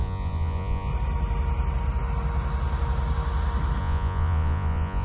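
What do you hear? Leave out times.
Heavy tracked armoured vehicles' engines idling: a steady deep rumble with a faint steady whine over it.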